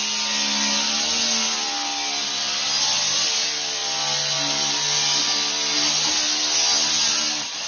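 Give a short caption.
Large Makita angle grinder cutting thin steel sheet in two long passes.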